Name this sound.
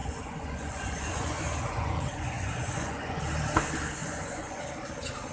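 tyre lever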